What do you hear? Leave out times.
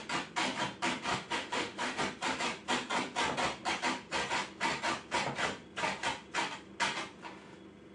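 Small hatchet chopping outer cabbage leaves on a wooden cutting board.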